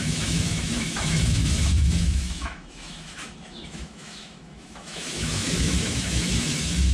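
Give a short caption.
Paint roller on an extension pole rolling thick wall paint up and down a wall.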